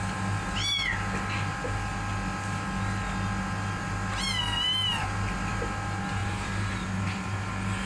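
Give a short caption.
Persian kittens meowing.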